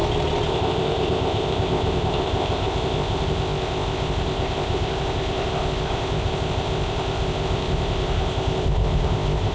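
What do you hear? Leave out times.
An engine idling steadily.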